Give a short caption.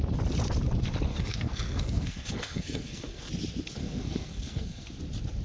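Wind buffeting the microphone as a low steady rumble, with footsteps crunching in snow as short irregular clicks.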